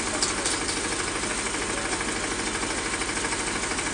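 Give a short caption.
An engine running steadily at an even idle, with a fast, regular low throb.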